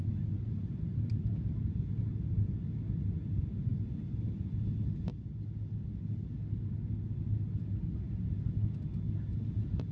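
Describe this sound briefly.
Steady low rumble of cabin noise inside a Boeing 777-300 airliner descending with its flaps extended.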